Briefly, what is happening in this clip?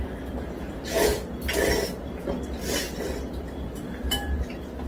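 People slurping cold bibim noodles in about four short slurps, with light clicks of chopsticks against ceramic bowls.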